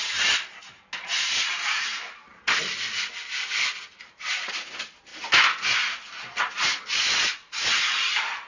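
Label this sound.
dog scratching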